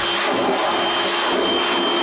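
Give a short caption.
Handheld hair dryer running steadily: a constant rush of air with a steady hum and a high whine through it.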